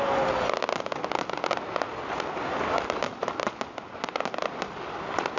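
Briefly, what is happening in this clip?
Aerial firework shells bursting in rapid succession at a fireworks display, sharp bangs one after another over a steady crackle of burning stars.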